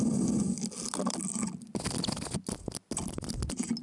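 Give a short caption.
Riding noise picked up by a camera mounted on a moving bicycle: steady wind and road rumble with rattling from the mount.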